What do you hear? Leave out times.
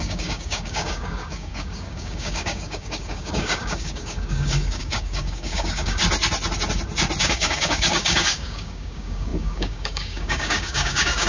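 Paintbrush scrubbing oil paint onto a canvas panel: a faint scratching of quick, repeated strokes.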